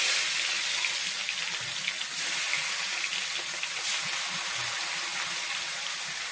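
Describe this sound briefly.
Masala-coated fish pieces sizzling in hot oil in a kadai, deep-frying.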